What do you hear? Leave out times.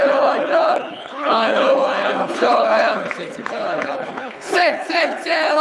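Crowd of football supporters singing a chant together in loud phrases, with a few handclaps among the voices.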